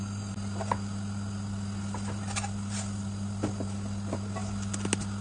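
A few faint, scattered clicks and light taps of a slotted spatula and non-stick frying pan as a cooked flatbread is lifted out, over a steady low hum.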